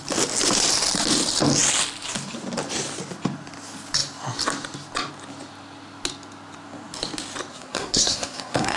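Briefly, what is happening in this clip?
Plastic shrink wrap and paper packaging on a sealed trading-card box being torn off and crinkled, with scattered clicks from the cardboard box being handled. It comes in irregular spells.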